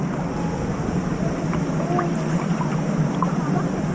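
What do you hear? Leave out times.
Pool water sloshing and lapping against a camera held at the surface as a person moves through it, with small scattered splashes and drips.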